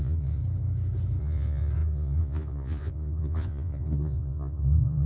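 Mercedes-Benz C270 CDI's five-cylinder diesel engine running as the car drives slowly, a steady low drone heard from inside the cabin. Near the end the revs and level rise as the engine is given more throttle.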